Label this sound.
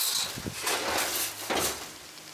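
body fall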